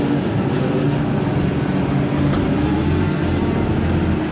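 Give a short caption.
Engines of several 1500cc banger-racing cars running together, their pitches rising and falling over and under one another as the cars accelerate and back off.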